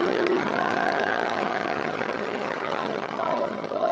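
Players' shouts and calls on a soccer pitch over a steady wash of stadium crowd noise, with one sharp knock about half a second in.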